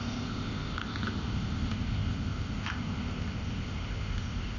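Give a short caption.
Steady low rumble of a vehicle running, with a few sharp clicks.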